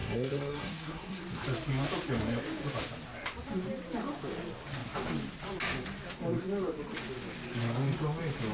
waiting room, Shugakuin Imperial Villa, Kyoto - people
Kyōto-fu, Japan, 1 November 2014, 14:46